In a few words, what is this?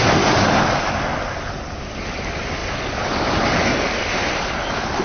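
sea waves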